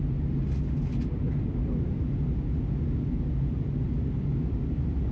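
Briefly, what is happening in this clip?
Steady low vehicle rumble at a constant level, with a few faint clicks.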